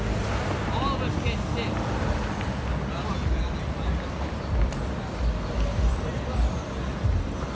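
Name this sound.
traffic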